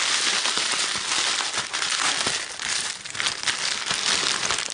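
Clear plastic bubble wrap crinkling and rustling as it is handled and pulled out of a shipping box, continuous with a few short lulls.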